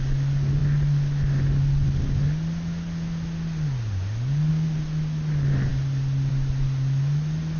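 Jet ski engine running at speed, a steady drone that steps up in pitch a couple of seconds in, dips sharply for a moment near the middle and climbs straight back. Water spray splashes against the hull throughout.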